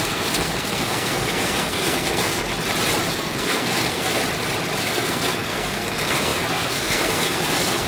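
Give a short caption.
Heavy rain pounding on a moving car and its tyres hissing through standing water, a steady dense noise heard from inside the cabin.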